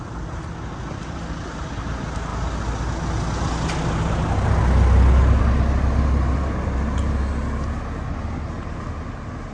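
A Renault Mégane car driving slowly past at close range, its engine and tyres growing louder to a peak about four and a half seconds in, then fading as it moves away.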